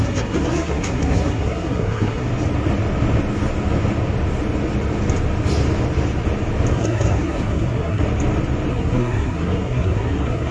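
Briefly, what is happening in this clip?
MTR M-Train electric multiple unit running, heard from inside the carriage: a steady low rumble with a faint constant tone over it and a few light clicks.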